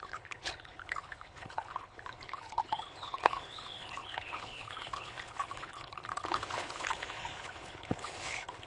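Water welling up through the opening of a rusty bolted iron pipe flange and trickling over it into a shallow concrete basin, with many small drips and splashes and one sharper splash about three and a half seconds in.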